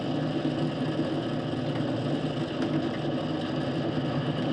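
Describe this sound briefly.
Stick (arc) welding on steel: sharp crackling arc strikes.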